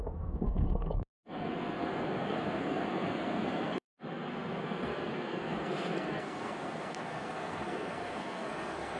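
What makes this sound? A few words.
water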